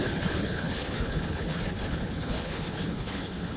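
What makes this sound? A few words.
steam train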